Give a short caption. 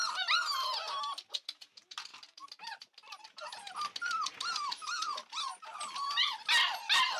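A litter of Labrador puppies whining and yipping together, many high cries overlapping, with scattered sharp clicks.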